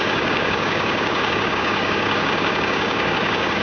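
Cummins L10 inline-six diesel engine idling steadily, loud and close up from the engine bay.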